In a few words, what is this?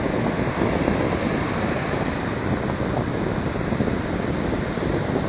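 ocean waves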